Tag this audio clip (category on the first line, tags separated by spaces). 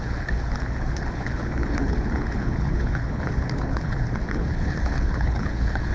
Soundscapes > Nature
phenological-recording field-recording natural-soundscape nature alice-holt-forest modified-soundscape data-to-sound raspberry-pi soundscape Dendrophone artistic-intervention weather-data sound-installation